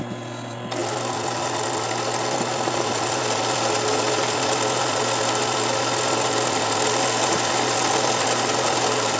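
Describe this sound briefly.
Industrial 20U zig-zag sewing machine stitching appliqué, starting and stopping several times.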